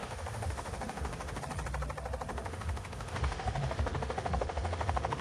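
Helicopter main rotor chopping in a fast, even beat over a low engine rumble as the helicopter hovers low and sets down. The chop grows louder about halfway through.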